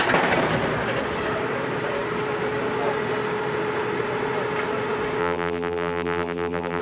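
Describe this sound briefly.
Borewell drilling rig machinery running.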